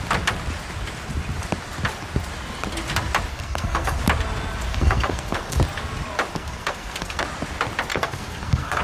raindrops, walkers, talks, percussive sound from the microphone bag